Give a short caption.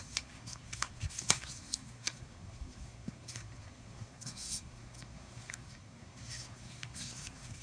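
A sheet of origami paper being folded and creased by hand: irregular crisp rustles and crinkles as the layers are pressed and flattened.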